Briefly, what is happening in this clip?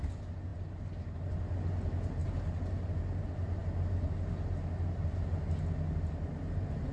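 Scania L94UB bus's rear-mounted five-cylinder diesel and ZF automatic drivetrain running as the bus drives, heard from inside the cabin as a steady low drone with road noise. A few short rattles come from the interior fittings.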